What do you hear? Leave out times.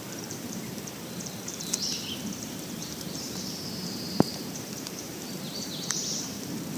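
Near-quiet woods with faint, high songbird calls coming and going several times, broken by three sharp clicks spread through it.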